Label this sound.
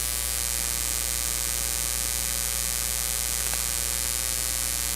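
mains hum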